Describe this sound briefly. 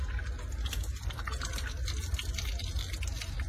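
Wet smacking and clicking of a baby monkey sucking on its fingers, with water dripping, over a steady low rumble.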